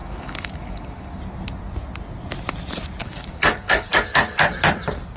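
Handling of a hard plastic trading-card case: faint scattered clicks, then a quick run of about seven sharp clicks and taps about two thirds of the way in, and one more near the end.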